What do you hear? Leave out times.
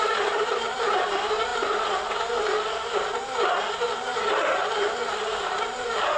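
Portable rechargeable bottle blender switching on and running, its blades churning chunks and liquid as the bottle is tipped and shaken. The motor note keeps wavering up and down.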